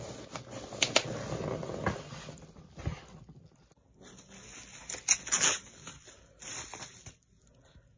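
Plastic bubble wrap crinkling and rustling as it is handled and unwrapped, with a few sharp crackles; it falls quiet for about the last second.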